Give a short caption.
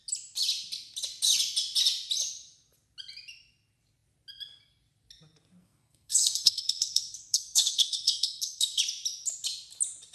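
Newborn baby macaque calling: bouts of rapid, high-pitched squeaky chirps, with short pauses between bouts.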